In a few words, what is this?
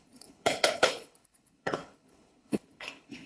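steel bowl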